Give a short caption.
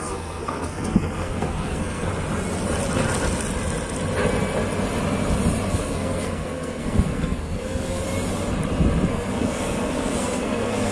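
Hyundai HL757-7A wheel loader's diesel engine running under load, its pitch rising and falling, as the loader comes down a dirt slope pushing loose rock with its lowered bucket.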